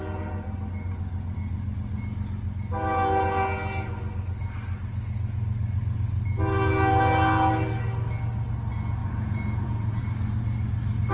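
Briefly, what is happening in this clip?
Freight train locomotive air horn, a multi-tone chime, sounding four blasts.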